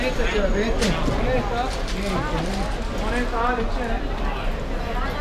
Ascolto il tuo cuore, città. I listen to your heart, city. Several chapters **SCROLL DOWN FOR ALL RECORDINGS** - “Outdoor market in the square one year later at the time of covid19”: Soundwalk
“Outdoor market in the square one year later at the time of covid19”: Soundwalk
Chapter CLXIX of Ascolto il tuo cuore, città. I listen to your heart, city.
Friday, April 23rd 2021. Shopping in the open air square market at Piazza Madama Cristina, district of San Salvario, Turin, one year after the same walk on the same date in 2020 (54-Outdoor market in the square); one year and forty-four days after emergency disposition due to the epidemic of COVID19.
Start at 11:27 a.m., end at h. 11: 43 a.m. duration of recording 16’23”
The entire path is associated with a synchronized GPS track recorded in the (kml, gpx, kmz) files downloadable here: